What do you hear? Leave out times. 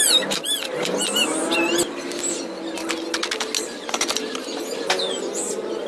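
Knife clicking against a plastic cutting board as sweet potato is peeled and cut into wedges, many irregular sharp clicks, with bursts of high chirping in the background.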